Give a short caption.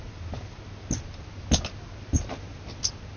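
A Tonkinese cat swatting at toys, including a squeaky toy mouse.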